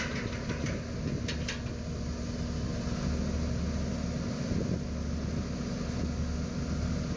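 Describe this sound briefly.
Vibratory pile hammer running, shaking a concrete sheet pile down into the ground.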